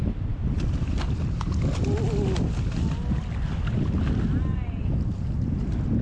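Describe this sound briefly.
Wind buffeting the action-camera microphone over choppy open water, a steady low rumble with crackling gusts, with water lapping around the boat.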